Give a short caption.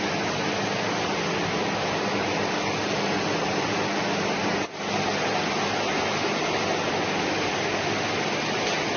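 Machinery of a fried banana chips production line running.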